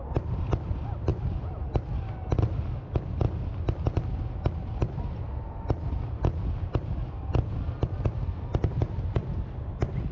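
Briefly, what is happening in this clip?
Kerala vedikkettu fireworks display.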